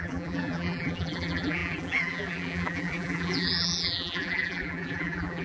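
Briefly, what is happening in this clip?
European greenfinch calling.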